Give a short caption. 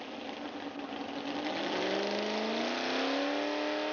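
Modified four-wheel-drive pulling truck's engine at full throttle, dragging a weight-transfer sled. After a quick blip of the throttle.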